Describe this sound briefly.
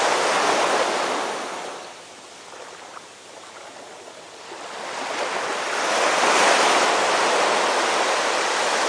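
Storm surf breaking on a rocky shore.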